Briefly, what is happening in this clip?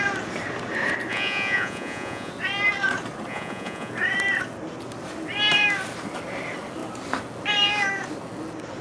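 Domestic cat meowing over and over, begging for the salmon being cut.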